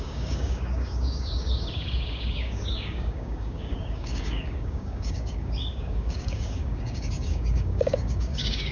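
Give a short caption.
Small birds chirping and twittering in the background over a low steady rumble.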